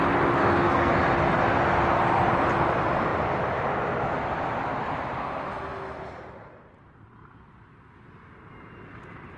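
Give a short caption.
Dual-carriageway road traffic.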